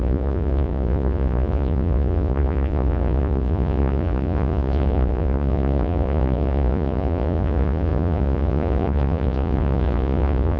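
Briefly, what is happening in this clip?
Car driving on a wet road: a steady rumble of engine, tyres and wind noise, with tyres hissing on the wet tarmac.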